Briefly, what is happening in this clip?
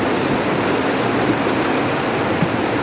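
Fast river water rushing over rapids and rocks, a loud steady rush.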